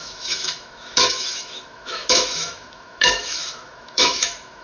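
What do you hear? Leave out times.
Metal ladle clanking and scraping against stainless steel pots as soup is ladled from one pot into another. There are a few scattered clanks.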